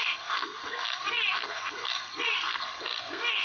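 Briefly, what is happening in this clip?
Snouted treefrog (Scinax x-signatus) calling: short notes that fall in pitch.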